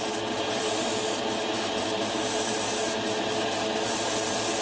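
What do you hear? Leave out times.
Spray-painting equipment running: a steady rush of air over a motor hum, starting and stopping abruptly, with a high hiss that breaks off briefly many times, as when an airbrush trigger is released and pressed again.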